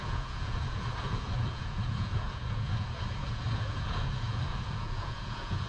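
Steady wind rumbling on the microphone of a small open motorboat under way, with the boat's running noise underneath.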